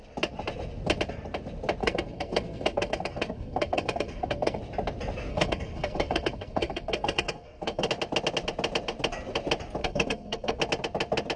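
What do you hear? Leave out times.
Mine train roller coaster car clattering up its lift hill, with a fast, steady run of mechanical clicks and rattles from the lift and track.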